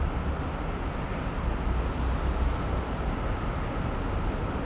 Gare Aéroport Charles De Gaulle 2 - TGV - CDG airport – TGV station
Large train station hall atmostphere, almost unmanned.Traffic noise from above. SNCF announcements and arrival of TGV on platform.
Ambiance de gare vide. Bruit de trafic, venant de dessus. Annonces SNCF et arrivée du TGV sur le quai.